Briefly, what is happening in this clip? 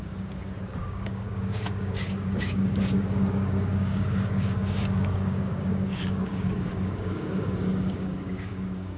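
Kitchen knife scraping the scales off a Boeseman croaker on a wooden chopping board, in quick repeated rasping strokes, with a few more strokes a little later.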